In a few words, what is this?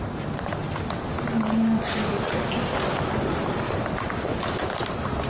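scissors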